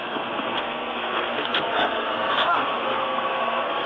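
Several brief yells and grunts from wrestlers trading blows, with a few short sharp hits, over a steady outdoor hiss.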